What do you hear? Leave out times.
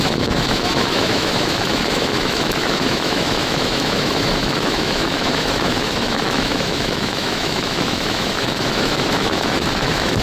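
Steady rain falling on an umbrella held just overhead.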